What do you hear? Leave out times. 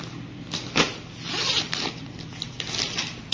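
Clear plastic packaging crinkling and rustling as it is handled, in uneven bursts with a few sharper crackles, over a low steady hum.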